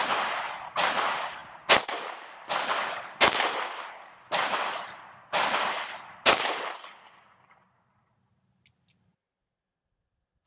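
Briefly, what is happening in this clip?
FN 509 9mm semi-automatic pistol firing a string of ten single shots, each a sharp report with a long echoing tail.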